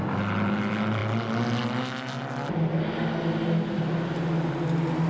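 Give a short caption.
Racing touring-car engines, Seat Leóns among them, accelerating and braking through corners: a loud engine note that rises and falls with gear changes, changing abruptly a few times as one car gives way to another.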